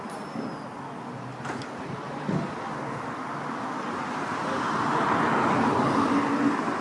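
Street traffic noise, with a vehicle passing that swells up over the last few seconds and eases off near the end.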